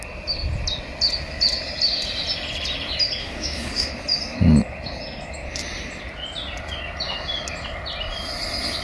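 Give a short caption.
Birds chirping and singing over faint outdoor background noise.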